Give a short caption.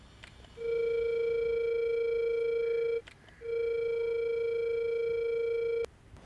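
Telephone line tone of an outgoing call.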